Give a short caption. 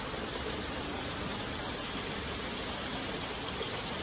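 Water sheeting steadily down a tall wall water feature, a continuous rushing wash.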